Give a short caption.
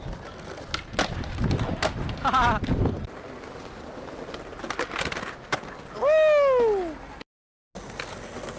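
Skateboard wheels rolling over stone paving, with sharp clacks of the board popping and landing on tricks.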